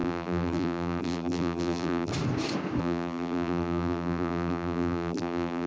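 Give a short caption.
Plastic building bricks clicking as they are pressed together and set down on a glass tabletop: scattered sharp clicks and small rattles, over a steady background noise.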